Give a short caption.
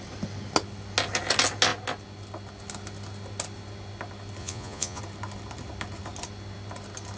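Light clicks and taps of a knife and its wooden handle scales being handled on a wooden workbench while the wood is marked with a ballpoint pen.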